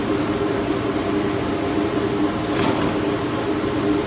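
Steady mechanical hum of a running motor, with a soft handling sound about three seconds in.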